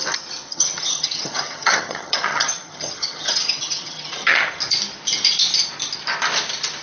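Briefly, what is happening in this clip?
Wooden lace bobbins clicking and clattering against one another as lacemakers cross and twist the pairs on bobbin-lace pillows, in irregular quick clusters of small clicks.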